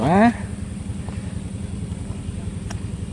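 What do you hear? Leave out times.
A small engine runs steadily with a low throb.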